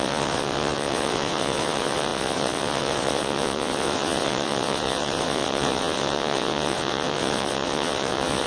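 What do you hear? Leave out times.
Whitewater river rapids rushing over and between boulders: a loud, steady, unbroken rush of water.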